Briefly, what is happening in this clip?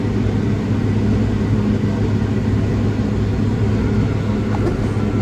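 A steady low hum of background machine noise.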